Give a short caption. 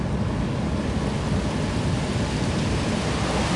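Steady low rumble of a vehicle driving along a road, with wind buffeting the microphone.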